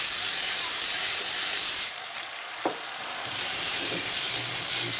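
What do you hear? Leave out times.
Electric random orbital sander sanding a pallet-wood (jati belanda) beam.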